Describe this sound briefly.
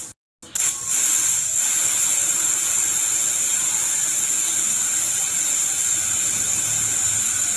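Air hissing out of a scooter's rear tyre through its valve stem as it is held open.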